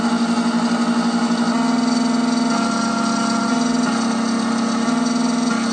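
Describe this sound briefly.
Triton Plus computerised key-cutting machine milling a Hyundai key blade.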